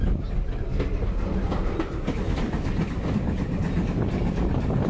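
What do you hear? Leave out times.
Passenger carriage of a steam-hauled heritage train running: a steady rumble with wheels clicking and clattering over the rail joints, heard through an open carriage window.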